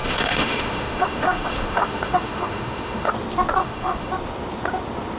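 A hen's wings flap in a short burst about half a second in as she flutters up, then she makes a string of short clucks, spaced unevenly through the rest of the moment.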